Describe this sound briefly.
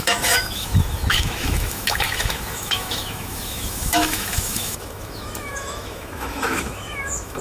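A metal skimmer clinks sharply against a cast-iron kazan and a metal tray, about six clinks as fried piroshki are lifted out of the oil, over a steady hiss of frying oil.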